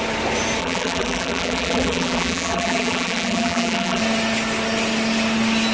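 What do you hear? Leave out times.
Hydraulic cardboard baler running.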